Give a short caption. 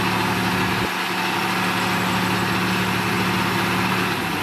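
Heavy diesel engine of earthmoving equipment running steadily under work.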